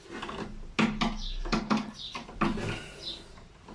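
Light clicks and scrapes of a screwdriver and copper wire working at a consumer unit's neutral bar as a neutral conductor is fitted into its terminal. The sharpest click comes about a second in.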